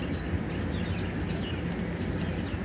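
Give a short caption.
Outdoor ambience of birds chirping in many short, high calls scattered throughout, over a steady low hum and background noise.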